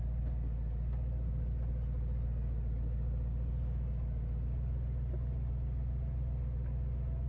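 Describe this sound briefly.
Truck engine running steadily at low speed, a low even hum heard from the back of the truck.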